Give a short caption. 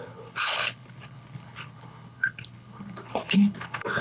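Close-miked wet eating sounds of a French dip sandwich soaked in jus.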